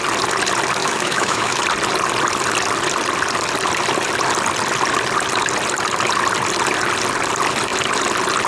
Soundscapes > Nature
Snow melt streamlet entering beaver pond, Beaver Flats Recreation Area, west of Bragg Creek Alberta. April 4, 2025. 1150 MDT.
Recorded April 4, 2025 1150 MDT at Beaver Flats Ponds west of Bragg Creek Alberta. Small snow melt trickle entering beaver pond. 15° C, sunny, low winds. Recorded with Rode NTG5 supercardoid shotgun microphone in Movo blimp on pole, deadcat wind protection. Mono. Low cut 100 Hz, normalization, content cuts, and fades in/out in Izotope RX10. Thankyou!
gurgle, stream, brook, babbling, trickle